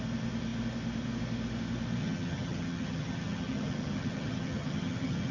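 2006 DMG DMU 100P Duo Block five-axis CNC vertical mill running with its spindle turning slowly, at about 100 rpm: a steady low machine hum.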